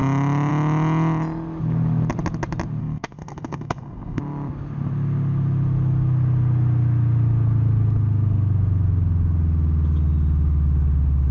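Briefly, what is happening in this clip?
Remapped 2004 Subaru Impreza WRX heard at the tailpipe. Its turbocharged flat-four revs up, and each time the throttle is lifted the exhaust pops and crackles in a quick run of sharp bangs.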